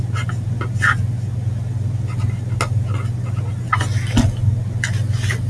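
Pen scratching and tapping faintly on paper as a short formula is written out, in scattered short strokes, with a soft knock about four seconds in, over a steady low hum.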